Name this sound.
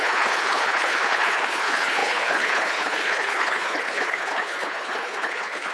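applause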